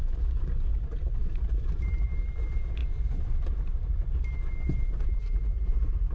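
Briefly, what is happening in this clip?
Cabin sound of a Jeep Wrangler Rubicon crawling down a rocky hill trail: a steady low engine and drivetrain rumble, with a few light knocks from the body going over stones.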